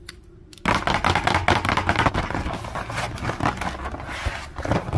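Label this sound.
plastic packaging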